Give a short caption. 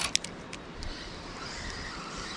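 Spinning reel on a fishing rod.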